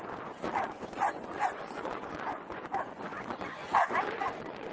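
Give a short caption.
Several dogs barking and yipping in short, repeated calls over a steady hubbub of voices.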